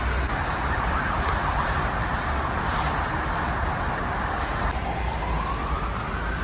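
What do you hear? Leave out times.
An emergency-vehicle siren wailing in slow rising sweeps.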